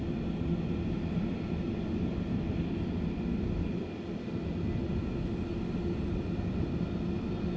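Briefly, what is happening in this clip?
Long empty iron ore train rolling past, its wagons giving a steady low rumble on the rails with a constant whine above it.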